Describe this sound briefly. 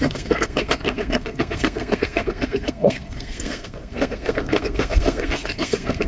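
Close-up mukbang eating sounds: chewing and biting into chicken and skewered vegetables, a steady run of small clicks and smacks.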